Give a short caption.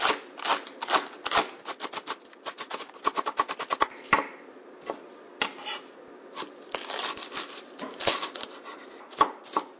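A kitchen knife chops green onions and green chili on a wooden cutting board: sharp, irregular knocks, some in quick runs.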